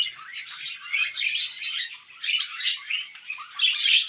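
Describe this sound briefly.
Budgerigars chattering and warbling: dense, rapid chirps in long bouts, with a couple of brief lulls.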